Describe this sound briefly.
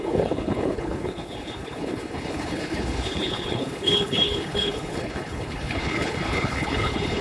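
City traffic heard from a moving motorcycle: wind rush on the microphone and engine rumble.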